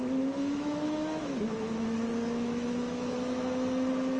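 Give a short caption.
An engine speeding up.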